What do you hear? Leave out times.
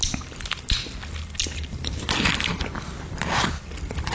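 Close-miked chewing of a tough beef steak.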